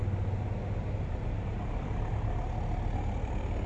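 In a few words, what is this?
truck engine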